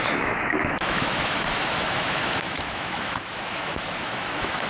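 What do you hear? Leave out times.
Scattered, irregular clicks and rustles from a handheld phone being moved close to grass, over a steady hiss.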